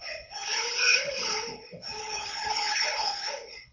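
A baby crying: two long, wavering wails with a short break between them.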